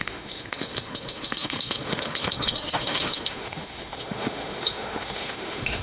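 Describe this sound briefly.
Alano hunting dogs moving about close by.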